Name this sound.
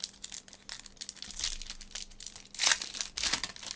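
card pack wrapper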